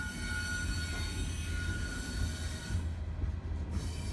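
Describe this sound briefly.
Refrigerated boxcars of a freight train rolling past: a steady low rumble of steel wheels on rail.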